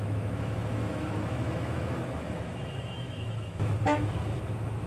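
Bus engine running steadily, heard from inside the cabin, with a short vehicle horn toot about four seconds in.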